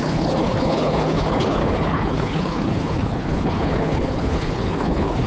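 Steady wind rush on the microphone of a moving road bike, with road traffic going by.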